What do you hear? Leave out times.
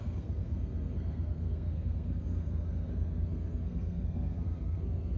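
Ferry's engine running with a steady low rumble as the boat crosses the harbour.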